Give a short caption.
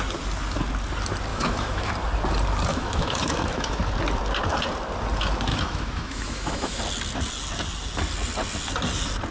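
Mountain bikes riding past one after another through a dirt bend: knobby tyres scrubbing and crunching on the loose trail, with many short clicks and rattles from the bikes' drivetrains and frames.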